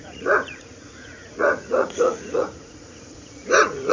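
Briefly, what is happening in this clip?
A dog barking.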